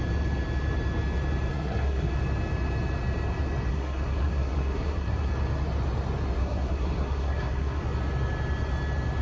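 Helicopter cabin noise in flight: a steady, loud, low drone from the rotor and engine, with a thin high whine over it.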